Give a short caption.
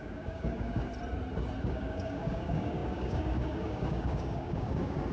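JR E233-series electric train pulling out of a station.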